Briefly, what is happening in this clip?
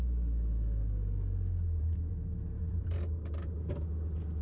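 Kawasaki side-by-side utility vehicle's engine running at a steady cruise, heard from inside its open cab as a loud, low drone.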